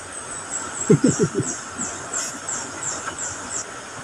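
An animal calling faintly in the forest: a regular series of short, very high, falling chirps, about two or three a second, that stops near the end. A quick cluster of four low, brief sounds comes about a second in.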